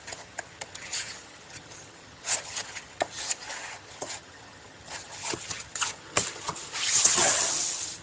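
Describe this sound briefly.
Paper pages of a large paperback colouring book being turned and handled: a string of irregular paper swishes and rustles with small crinkles and clicks, several of them louder page flips, separated by quiet pauses.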